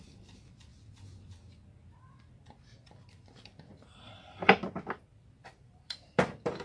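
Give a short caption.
Screwdriver prying a distributor out of its seat on the engine's cylinder head: light metal scraping and ticking.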